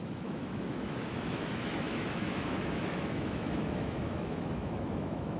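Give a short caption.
Surf washing up a sandy beach.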